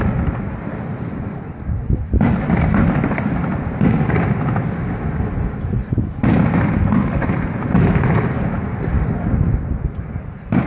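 Aerial fireworks shells bursting: sudden loud bangs about two seconds in, midway, and again near the end, with more bangs between. Each is followed by a long rumbling tail that slowly dies away.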